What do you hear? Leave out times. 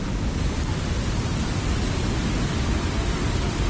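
Swollen, muddy floodwater pouring over a low concrete dam and churning below it: a loud, steady rush of water. The river has risen in a storm and is overflowing the dam.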